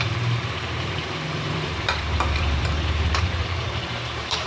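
Chicken frying in masala, sizzling faintly in the pan as whisked yogurt is poured in, over a low steady hum, with a few light clicks.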